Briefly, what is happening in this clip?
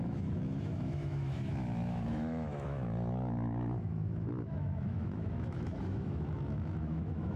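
Trail dirt bike engines revving hard on a race track, pitch rising and falling quickly with the throttle; more than one bike is heard at once.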